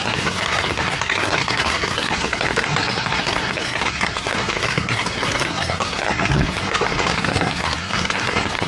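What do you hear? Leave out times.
Steady rain falling.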